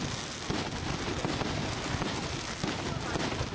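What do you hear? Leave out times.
Aerial fireworks going off in quick succession: shells bursting with bangs and crackle, one after another without a break.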